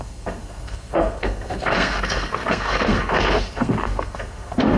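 Keys and lock of a prison cell door being worked: a sharp click, then a couple of seconds of metallic clattering and jangling, and a heavy thud near the end as the door is opened.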